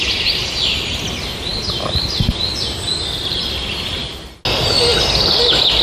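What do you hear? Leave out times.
Woodland songbirds singing: bursts of high, quick, trilled phrases repeating with short pauses over a faint low background rumble.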